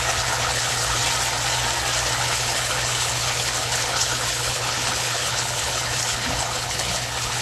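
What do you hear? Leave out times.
Chop steak of beef cubes, onion and zucchini in sauce sizzling steadily in a frying pan as it is stirred with a wooden spatula.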